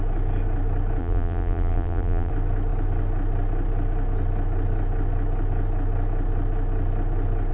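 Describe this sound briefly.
Mercedes-Benz Citaro city bus engine running steadily, heard from on board.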